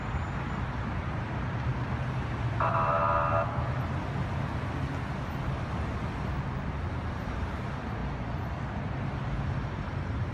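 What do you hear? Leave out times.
Steady road traffic noise, a continuous low hum and hiss of passing vehicles.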